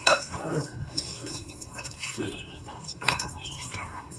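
Silicone spatula stirring a wet filling of chopped vegetables and mayonnaise in a ceramic bowl, with a few light taps of the spatula against the bowl.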